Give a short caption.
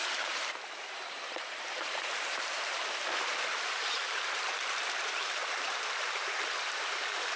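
A shallow river running over rocks, a steady rushing hiss.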